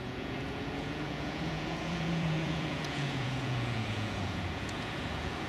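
A vehicle passing on the street, its tone dropping in pitch as it goes by, over steady city traffic noise. It is loudest a little after one and a half seconds in.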